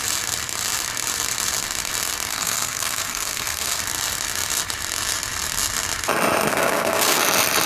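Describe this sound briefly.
Harbor Freight Titanium Flux 125 flux-core welder arc laying a bead on steel plate with the wire feed speed turned up high.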